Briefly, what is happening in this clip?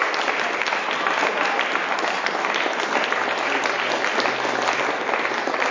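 Audience applauding: dense, steady clapping from many hands that holds at an even level throughout.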